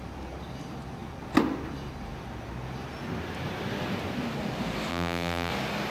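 Eurocopter EC135 rescue helicopter's twin turbines and slowly turning main rotor running on the pad, a steady rushing noise that grows louder from about three seconds in. A single sharp click about a second in.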